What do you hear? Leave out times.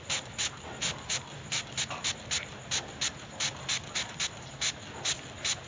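Plastic trigger spray bottle of water squirted over and over in quick, even strokes.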